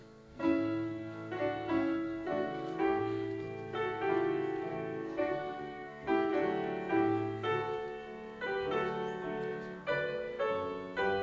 alljährliches klavier vorspiel der Klavierschüler in der schulaula.
soundmap nrw - weihnachts special - der ganz normale wahnsinn
social ambiences/ listen to the people - in & outdoor nearfield recordings
waldorfschule, aula